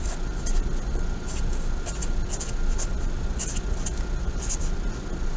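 Pen scratching across paper while handwriting words, as a string of short, quick, hissy strokes with brief pauses between them.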